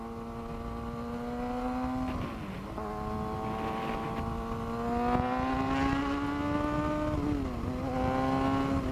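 Kawasaki ZX-6R's inline-four engine pulling under way, its pitch climbing slowly, dropping briefly about two and a half seconds in and again about seven and a half seconds in as the rider shifts up, with wind rushing past.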